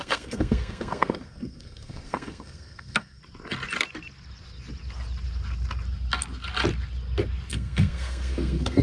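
Scattered knocks and clicks of fishing gear and a landed fish being handled aboard a plastic sit-on-top kayak. A low rumble builds from about halfway.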